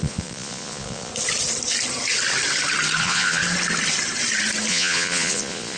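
Water poured from a collapsible bucket over a carp lying on an unhooking mat, splashing for about four seconds from a second in, then trailing off. A few soft knocks right at the start as the bucket is taken up.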